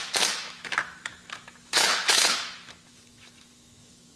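Cordless impact driver hammering in two short bursts, one at the start and one about two seconds in, loosening the nut on a camshaft timing gear, with a few light metallic clicks between.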